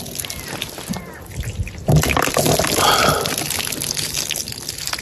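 Water sloshing and dripping off a plastic tray of freshly rinsed raw chicken pieces, with a louder burst of handling noise from the tray about one and a half seconds in.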